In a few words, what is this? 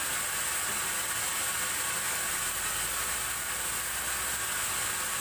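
sawmill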